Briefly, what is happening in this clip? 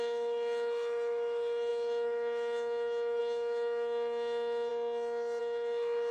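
ACA Cyclone 120 outdoor warning siren sounding a steady alert tone at full speed, a loud held pitch with no rise or fall. The siren is reverse-wired, yet still loud.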